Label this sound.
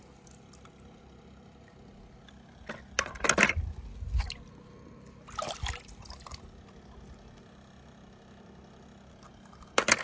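water splashing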